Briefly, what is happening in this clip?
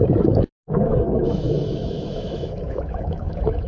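Scuba diver breathing through a regulator underwater.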